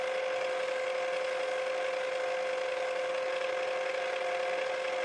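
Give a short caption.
Wood lathe motor running steadily with a loud, even hum while a wooden spindle turns.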